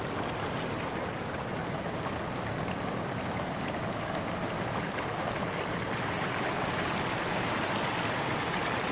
種瓜坑溪, 埔里鎮 Nantou County, Taiwan - the river
Brook, In the river
Zoom H2n MS+XY
19 April, ~16:00